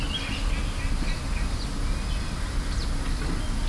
in the wetlands, Bird sounds, Construction Sound
Puli Township, Nantou County, Taiwan